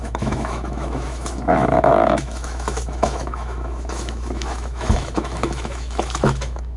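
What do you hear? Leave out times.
A cardboard parcel being unpacked by hand: box flaps pulled open, kraft packing paper and bubble wrap crinkled and torn, with many sharp clicks and scrapes scattered throughout.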